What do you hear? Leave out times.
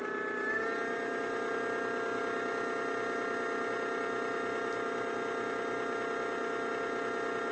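Brushless outrunner motor driven by a cheap ESC spinning up.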